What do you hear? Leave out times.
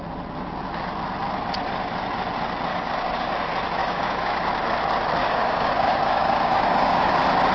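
Caterpillar 980C wheel loader's diesel engine idling steadily.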